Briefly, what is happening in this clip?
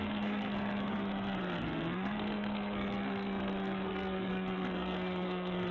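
Motorcycle engine running steadily at cruising speed under heavy wind noise.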